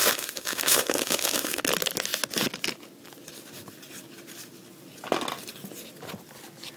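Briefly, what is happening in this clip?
A Panini Rookies & Stars card pack wrapper being torn open and crinkled.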